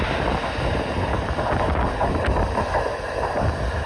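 Freight train's hopper wagons rolling past on the rails: a steady rumble with scattered wheel clacks and one sharp metallic click about two and a half seconds in, with wind buffeting the microphone.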